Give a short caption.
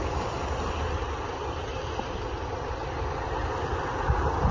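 Roadside traffic noise.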